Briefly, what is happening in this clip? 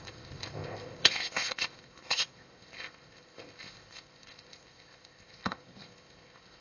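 Metal ladle clinking and knocking against a metal cooking pot as vegetables are tipped in and stirred into a boiling soup.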